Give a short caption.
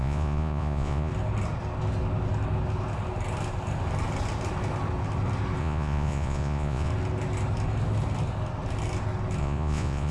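City bus heard from inside the cabin.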